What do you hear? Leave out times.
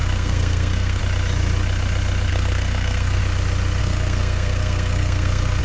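Mahindra compact tractor's diesel engine running at a steady low note while its front-loader grapple moves a log.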